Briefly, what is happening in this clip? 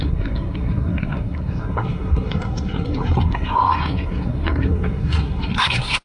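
Cat chewing raw chicken meat close to the microphone: a dense, irregular run of small wet clicks and crunches.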